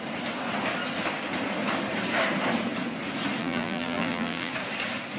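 Loud, steady rush of fast-flowing floodwater, broken by irregular knocks and crashes as a boat is driven against a bridge by the current.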